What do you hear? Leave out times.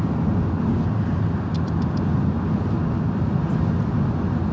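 Steady engine and road noise heard from inside a truck cab cruising at motorway speed.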